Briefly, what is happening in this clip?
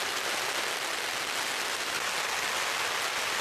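Heavy rain falling steadily, a dense hiss of drops.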